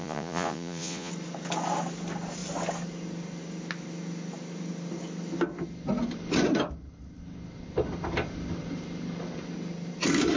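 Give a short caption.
Scattered clinks and scrapes of tools and bolts at a pickup's rear bumper bracket over a steady hum.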